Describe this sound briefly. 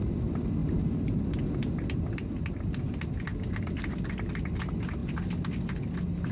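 Cabin noise of a Boeing 737-800 rolling down the runway just after landing: a loud, steady low rumble of the engines and the wheels on the runway.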